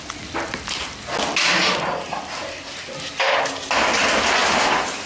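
A metal ladle clinking and scraping as it stirs a pot of boiling soup, with a few rushes of louder noise.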